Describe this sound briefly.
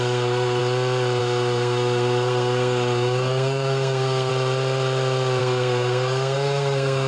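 Ported Homelite Super XL Auto two-stroke chainsaw running at full throttle while cutting through a large round log.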